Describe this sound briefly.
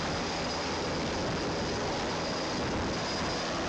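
Helicopter running at close range: turbine engine and turning rotor make a loud, dense, steady noise with a thin high whine over it.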